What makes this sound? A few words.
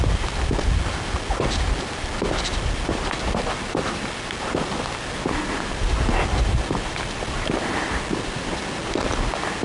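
footsteps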